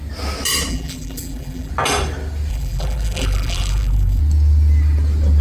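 A knife and fork clinking lightly against a ceramic plate a few times while cutting thin sliced beef, with a low steady rumble building through the second half.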